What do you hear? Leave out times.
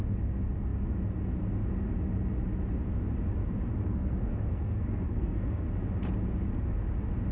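Steady low rumble of engine and tyre noise heard from inside a moving car's cabin.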